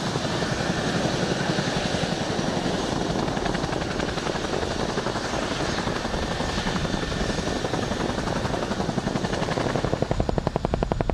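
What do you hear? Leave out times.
Boeing CH-47 Chinook's tandem rotors turning with fast, even blade chop over the steady high whine of its twin Lycoming T55 turboshaft engines.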